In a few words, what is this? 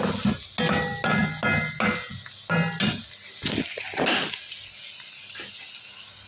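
frying onions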